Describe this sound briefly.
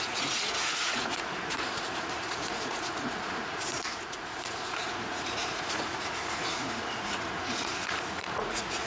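Crisp paper rustling and crinkling as the pages and tucked tags of a handmade paper journal are handled and turned, coming in irregular bursts with occasional sharp ticks.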